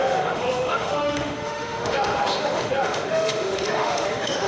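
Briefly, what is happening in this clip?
Several voices shouting and calling over one another during a handball game.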